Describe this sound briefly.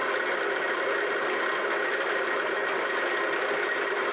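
A few light clicks.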